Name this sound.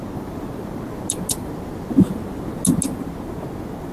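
clicks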